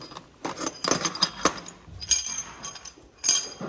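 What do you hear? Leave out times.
Hand wrenches working a bolt on a BMW N46 engine's cylinder head: irregular metallic clicks, clinks and knocks of steel tools against the engine, some ringing briefly.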